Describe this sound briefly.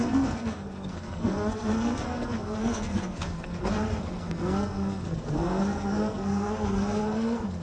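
Classic rally car's engine heard from inside the cabin, revving up and dropping back again and again as the car is driven hard through a dirt stage, with knocks and rattles from the rough surface.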